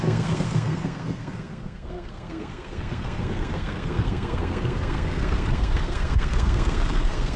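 Mountain spring water or a small waterfall rushing steadily, a constant hiss of running water, with a brief low thump about six seconds in.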